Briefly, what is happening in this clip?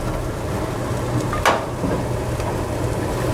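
Onions, garlic and spices sizzling in a non-stick frying pan over a steady vent-fan hum.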